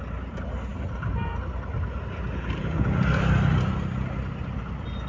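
The hydraulic power unit of an HDPE butt-fusion welding machine runs with a low steady rumble. About three seconds in it swells louder with a hiss and a hum, then settles back.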